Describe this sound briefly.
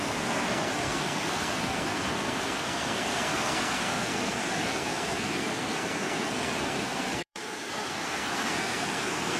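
Steady rushing noise of wind and choppy water, even and without a pulse.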